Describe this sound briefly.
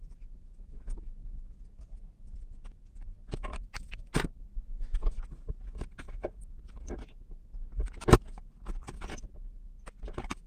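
Workbench handling noises.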